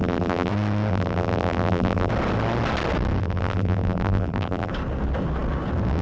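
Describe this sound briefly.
Renault Clio S1400 rally car's engine heard from inside the cabin, its revs rising and falling several times as the car is driven hard through a course.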